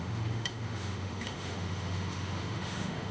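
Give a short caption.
Wooden chopsticks clicking and scraping against a porcelain rice bowl while eating, a scattered handful of sharp clinks. A steady low hum runs underneath.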